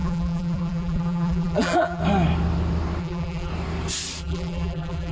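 A vehicle engine idling steadily, with a short sharp hiss of air about four seconds in.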